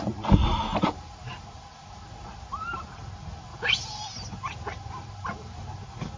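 Baby monkey screaming: one sharp, rising, high-pitched shriek about three and a half seconds in, with a few short squeaky calls around it, in distress at being denied its mother's milk. A loud scuffle in the leaves comes about half a second in.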